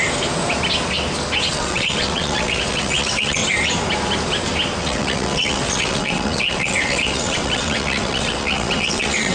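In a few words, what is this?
coucal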